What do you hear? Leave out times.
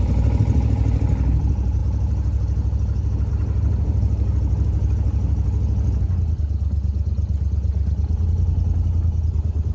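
Go Devil boat's surface-drive mud motor running steadily under way, its engine speed swelling and easing a little.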